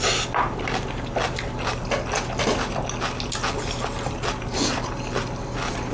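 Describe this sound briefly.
Close-miked chewing and biting of food.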